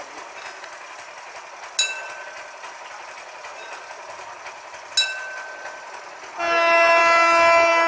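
Diesel locomotive's horn (EMD GT18LA-2) sounding one long blast of about two seconds near the end. Before it, a short, sharp ringing ping repeats about every three seconds.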